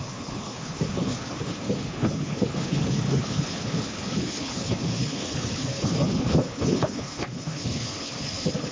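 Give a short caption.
Narrow-gauge steam locomotive letting off steam.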